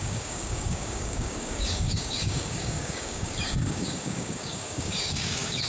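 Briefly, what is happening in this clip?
Outdoor nature ambience: a steady high insect drone with many short bird chirps over it, and irregular low rumbles and thuds underneath.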